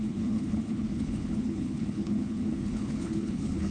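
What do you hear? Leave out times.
Steady cabin noise of a jet airliner taxiing, heard from a window seat: the engines running at low taxi power as a constant low hum over a rumble.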